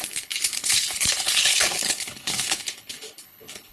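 Foil wrapper of a trading-card booster pack crinkling and crackling as it is torn open in the hands, a dense crackle for about three seconds. Near the end it dies down to a few soft clicks as the cards are drawn out.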